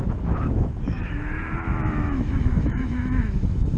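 Wind buffeting the camera microphone while riding downhill, a steady low rumble. About a second in, a drawn-out low-pitched tone joins it for roughly two seconds, sliding slightly down and then holding, from an unclear source.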